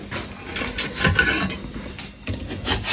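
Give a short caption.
Kitchen tongs lifting breaded chicken fillets off a tray and laying them in an air fryer's mesh basket: faint scraping and rustling of the crushed taco-chip coating.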